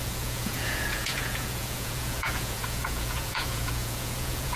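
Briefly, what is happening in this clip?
A handful of sharp, irregular clicks and light knocks.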